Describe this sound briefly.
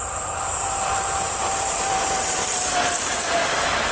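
Two coupled Newag Impuls electric multiple units pass at speed.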